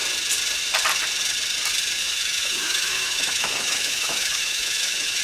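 Battery-powered toy train's small electric motor whirring steadily, with a few faint clicks.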